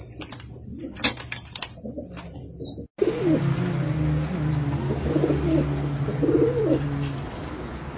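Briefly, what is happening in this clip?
Nok Ghannar pigeons cooing in low, warbling calls.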